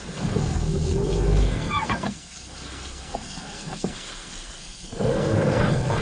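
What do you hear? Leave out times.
Wind rumbling on the microphone of a fishing kayak.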